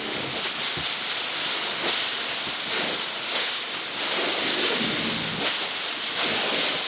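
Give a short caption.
Water jet spraying onto a carpet during washing.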